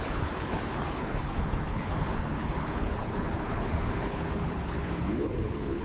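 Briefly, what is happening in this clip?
High-performance car engines and exhausts on a city street, with traffic around them.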